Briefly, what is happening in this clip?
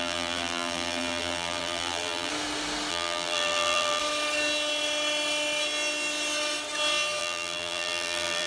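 CNC wood router: the spindle whines steadily while its bit cuts into wood with a rasping noise.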